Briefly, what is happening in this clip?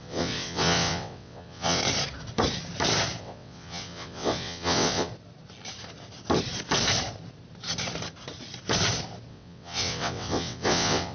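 Paper pages of a thick illustration artbook being turned by hand one after another.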